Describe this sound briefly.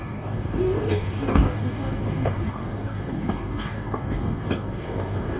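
AOMC metre-gauge electric train heard from the cab while running slowly on street track: a steady low hum with scattered clicks and rattles.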